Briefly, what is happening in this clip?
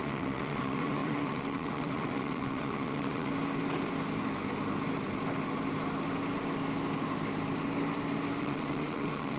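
JCB backhoe loader's diesel engine running steadily while the backhoe arm works, its pitch shifting slightly a few times.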